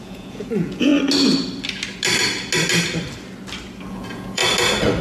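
Forks clinking and scraping against ceramic plates of spaghetti on a glass table, with several sharp, ringing clinks. Short mumbled voice sounds come in between.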